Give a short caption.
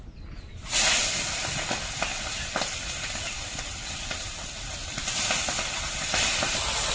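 Small river fish frying in hot oil in an iron karahi.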